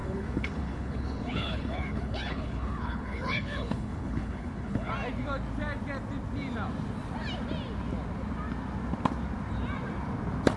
Gladstone Park, London, UK - Gladstone Park - Tennis Courts